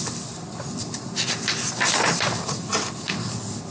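Pages of a picture book being turned and smoothed by hand: paper rustling and brushing in short bursts, loudest about two seconds in.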